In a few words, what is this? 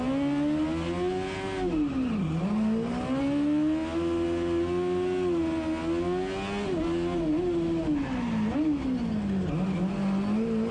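motorcycle engine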